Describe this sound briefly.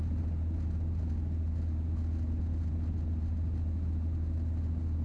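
The 1966 Triumph Spitfire's 1147 cc four-cylinder engine runs steadily while the car is driven along, making a loud, steady low drone with road noise.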